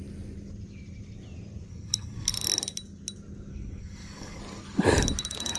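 Spinning reel being cranked during a retrieve, its gears whirring and clicking in two short spells, about two seconds in and again around four and a half seconds in.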